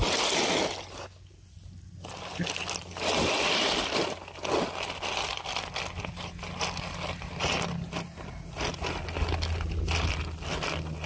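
Ice cubes crunching and clattering as a dog pushes its muzzle through a paddling pool full of ice. The louder bursts of shifting ice come at the start and again about three and a half seconds in.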